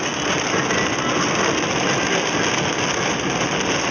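Heavy rain hitting a car's windshield and body, mixed with steady engine and road noise, heard from inside the cabin as a dense, even hiss.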